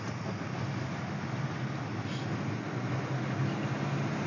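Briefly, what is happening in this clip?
Steady road and engine noise inside a moving car in city traffic.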